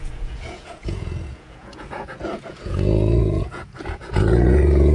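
Wolfdogs growling at close range, a series of low growls that grow louder, the longest and loudest about four seconds in.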